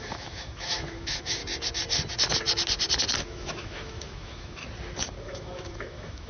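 Felt-tip marker scribbling on notebook paper in quick back-and-forth scratchy strokes, speeding up to about eight a second and stopping about three seconds in, then one single stroke a couple of seconds later.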